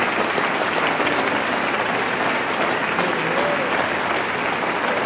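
A congregation applauding, many hands clapping steadily in praise.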